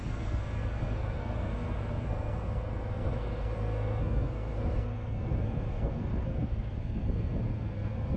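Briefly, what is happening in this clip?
Skid steer engine running steadily.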